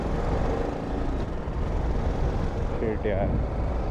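Riding a motorcycle at speed: steady rush of wind noise on the rider's microphone over a low rumble of engine and road.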